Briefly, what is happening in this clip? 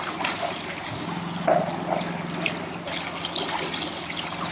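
Water trickling and dripping in many small drops.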